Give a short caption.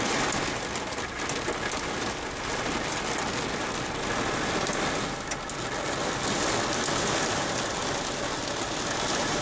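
Heavy downpour drumming on a car's roof and windshield, heard from inside the cabin.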